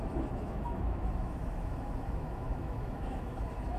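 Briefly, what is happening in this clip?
Toei Mita Line 6500-series electric train braking toward a stop: the traction motor whine falls steadily in pitch and fades as the train slows, over a steady rumble of wheels on rail, heard from inside the rear cab.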